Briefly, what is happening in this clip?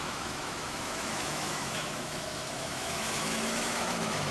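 Honda CBX1000's air-cooled DOHC 24-valve inline six-cylinder engine idling steadily through a Dungani aftermarket exhaust.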